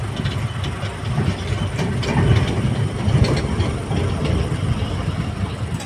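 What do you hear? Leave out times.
Diesel engine of a transit concrete mixer truck running steadily, with heavy trucks on the road adding louder swells.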